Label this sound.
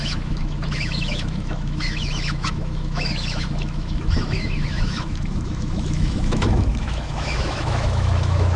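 boat hum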